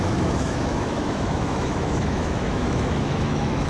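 Steady rush of wind and road noise on the microphone of a camera on a moving bicycle, with a low hum of car engines from nearby traffic.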